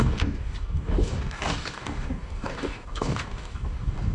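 Wind rumbling on the microphone, with water slapping against a boat's hull in short irregular splashes.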